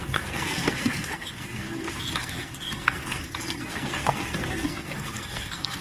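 Water trickling and lapping around a pedal-powered water bike moving on a lake, with a few small scattered clicks.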